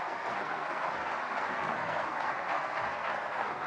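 Audience applauding: a steady, dense clapping.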